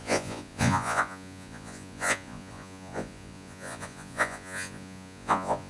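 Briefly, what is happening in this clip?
Hollow plastic surprise-egg capsule being handled and pulled open: a run of sharp plastic clicks and rattles.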